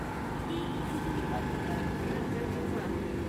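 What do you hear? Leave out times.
Ikarus 415T electric trolleybus standing at a stop with a steady low hum, amid street traffic.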